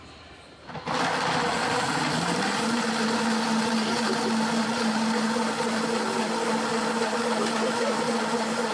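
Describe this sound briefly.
Commercial bar blender blending a strawberry daiquiri.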